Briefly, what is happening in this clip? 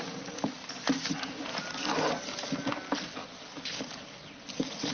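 Scattered small knocks and clicks over a steady hiss of room tone, from a film scene's soundtrack of men sitting at a table with cups and bottles.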